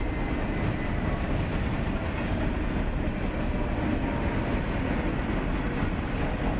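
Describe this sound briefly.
Canadian Pacific freight train's hopper and tank cars rolling past: a loud, steady rumble and clatter of steel wheels on the rails.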